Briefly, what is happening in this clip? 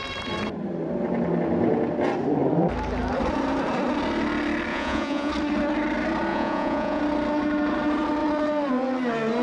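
Formula One car doing donuts, its engine revving hard with the pitch swinging rapidly up and down as the rear tyres spin.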